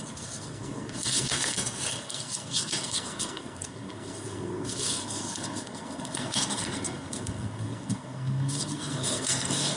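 Sheet of origami paper being folded and creased by hand: crisp paper crinkling and rustling, in two spells about one and a half seconds in and again near the end, with a few single crackles between.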